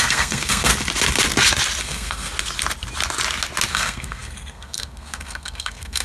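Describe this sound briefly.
Clear plastic page protector filled with sequins, crinkling and crackling as it is handled and pressed flat.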